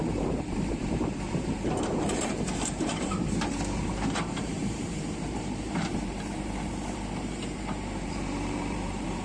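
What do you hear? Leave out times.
Diesel engines of a tractor and a backhoe loader running steadily while the loader tips soil into a tractor trolley.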